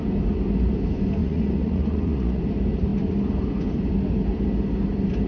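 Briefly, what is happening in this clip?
Steady low rumble of an Airbus A320-family airliner heard from inside the cabin as it taxis.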